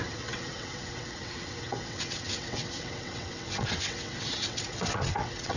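Kitchen knife cutting a red onion on a plastic chopping board: scattered light clicks and rustles of handling, then a quick cluster of louder knife strikes on the board about five seconds in.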